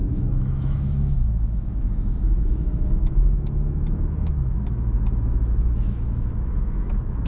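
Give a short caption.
Mitsubishi ASX's 1.3-litre four-cylinder petrol engine and tyre and road noise heard from inside the cabin while driving in city traffic.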